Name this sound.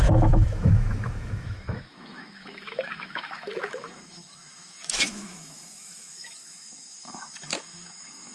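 kayak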